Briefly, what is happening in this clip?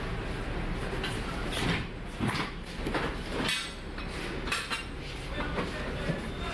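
Metal clanks and rattles from the locking bars and handles of a refrigerated container's rear doors as they are unlatched and the door is swung open, a string of sharp knocks over a steady mechanical hum.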